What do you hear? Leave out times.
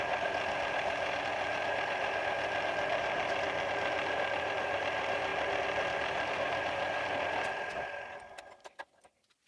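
A small lathe starts up and runs steadily with a light whine while a wooden knob is finished on it, a cloth held against the spinning wood.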